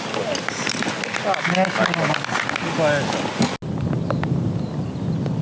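Scattered hand-clapping from a small golf gallery mixed with a few voices, cut off abruptly about three and a half seconds in, followed by quiet outdoor background.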